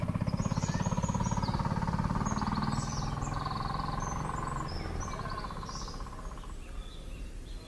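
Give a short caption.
Small birds chirping and calling throughout in a lively outdoor chorus.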